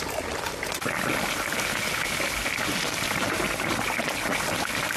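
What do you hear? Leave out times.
Pork cooking in a pan of bubbling liquid.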